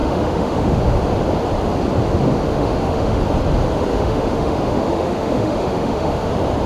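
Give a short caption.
Steady rush of a fast-flowing creek running over rocks and through riffles.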